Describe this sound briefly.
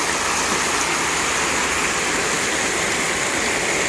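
Shallow river rushing over rocks in a steady rush of water.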